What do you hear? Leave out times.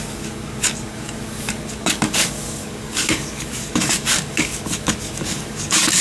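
Dirty water and clumps of sludge draining from a washing machine's hose into a plastic tub, dripping and splashing.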